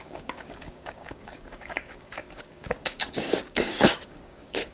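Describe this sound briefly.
Close-miked chewing and crunching of food, irregular and clicky.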